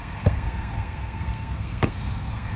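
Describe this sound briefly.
A volleyball bouncing off bare forearms in dig passes: several short, sharp slaps at uneven spacing, over a steady low background rumble.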